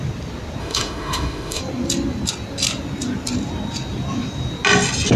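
A series of small sharp clicks and snips as a kitchen knife cuts a slit into the side of a small rubber gasket, then a louder sound about a second long near the end.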